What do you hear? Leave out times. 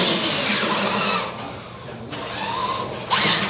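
Radio-controlled monster trucks launching and racing: their motors whine, rising slowly in pitch, over tyre noise.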